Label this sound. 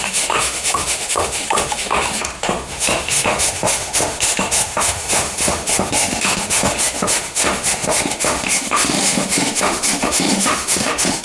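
mortar and pestle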